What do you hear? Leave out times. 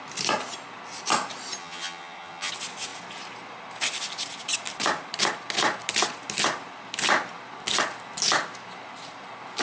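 Chef's knife chopping onion on a wooden cutting board: runs of quick, sharp knocks with short pauses between.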